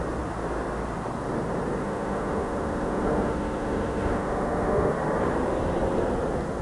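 Loud, steady rush of wind and road noise picked up by a camera travelling along a street in traffic.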